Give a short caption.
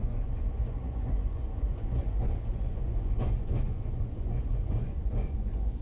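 Hakodate City Transportation Bureau 8000-series tram running, heard from inside the car: a loud, steady low rumble from the wheels and running gear, with scattered clicks and knocks as the wheels pass over rail joints.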